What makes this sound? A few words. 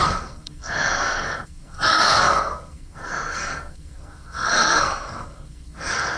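breathing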